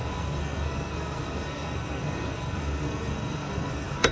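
A spatula stirring cream sauce in a frying pan over a steady low rumble, then three quick sharp clicks near the end as the spatula is knocked against the pan.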